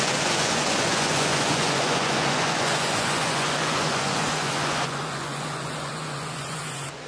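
Steady rushing outdoor noise with a low steady hum beneath it, dropping in level in steps around the middle and again near the end.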